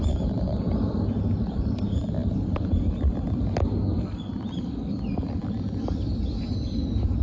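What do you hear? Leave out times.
Outdoor ambience: a steady low rumble with faint bird chirps, and a few sharp clicks.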